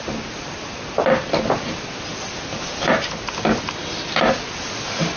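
Light clicks and knocks of a graphics card's plastic fan shroud and heatsink cooler being handled and set down onto the card, a handful of separate taps spread over a few seconds.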